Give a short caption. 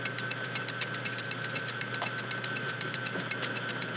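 1921 Dalton B4 metal lathe running while a tailstock-held drill bit bores into a steel bolt: a steady whine over a low hum, with a fast, even ticking.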